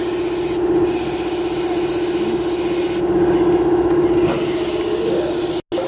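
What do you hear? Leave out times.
Air-fed gravity-feed spray gun hissing steadily as it sprays enamel paint onto an iron window grille. The hiss stops briefly several times as the trigger is let off, over a steady hum.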